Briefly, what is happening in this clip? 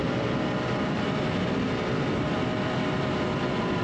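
Zontes G155 Scrambler's single-cylinder engine under way, its note rising and falling as the rider rolls the throttle on and off through the bends, over a steady rush of wind noise.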